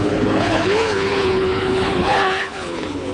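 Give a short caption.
Several off-road racing buggy engines revving up and down together as they race, their pitch rising and falling through the corners.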